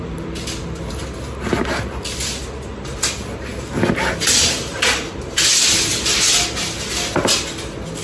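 Handling noises of measuring and marking a wall: a few sharp knocks and clicks, with bursts of scraping rustle in the middle as a steel tape measure is pulled out and handled.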